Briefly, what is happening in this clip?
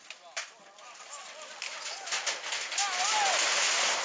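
Dry wooden poles and sticks cracking, snapping and crunching again and again as a shack of sticks and corrugated metal is torn down and trampled.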